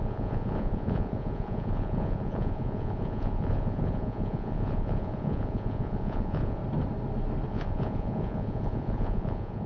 berlin, ohlauer str., waschsalon - tumble dryer
tumble dryer tumbling and drying. contact mic recording
Berlin, Germany